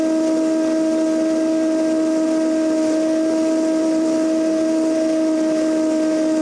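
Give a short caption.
Cessna 172N's four-cylinder Lycoming O-320 engine and two-blade propeller droning steadily in cruise flight, one unchanging tone with higher overtones. Heard from a camera outside the fuselage, with wind rushing past it.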